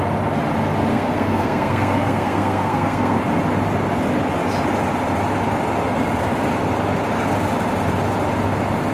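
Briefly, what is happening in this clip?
Steady mechanical hum of heavy machinery running, with a low drone and a whine near 1 kHz over a rumble.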